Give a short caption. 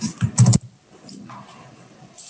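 Computer keyboard typing.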